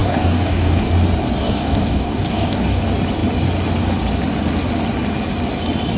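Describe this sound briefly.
Steady street background noise: a low traffic rumble under a continuous even hiss.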